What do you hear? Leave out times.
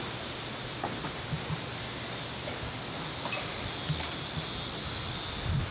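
Steady chirring of insects in outdoor ambience.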